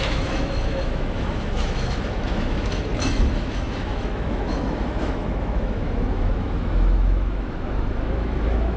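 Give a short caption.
Steady outdoor rumble of road traffic and vehicle engines.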